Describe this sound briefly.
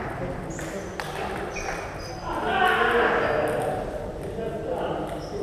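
Table tennis ball clicking back and forth off the bats and table in rallies, with short gaps between points, against voices echoing in a large hall.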